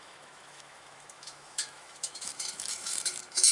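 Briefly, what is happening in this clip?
Metal camp cookware being handled: pots, lid and cup clinking together, each knock leaving a brief metallic ring.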